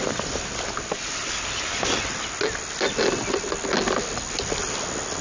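African elephants grazing: irregular sharp snaps and rustles of grass being torn up, bunched between about one and a half and four and a half seconds in, over a steady high insect drone.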